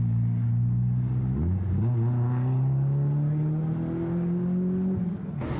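Renault Clio rally car's engine pulling hard on a steady note. About one and a half seconds in the revs dip and jump back up at a gear change, then climb slowly. Near the end the note drops away and gives way to a louder, rougher car sound with tyre noise.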